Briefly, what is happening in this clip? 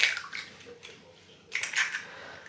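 A hen's egg being broken open over a ceramic bowl: light clicks and crackles of the shell being pulled apart and the egg dropping in.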